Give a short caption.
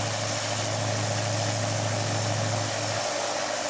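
Piston aero engine running steadily at idle.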